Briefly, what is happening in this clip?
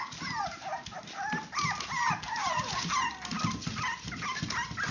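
Young puppies whimpering and squealing.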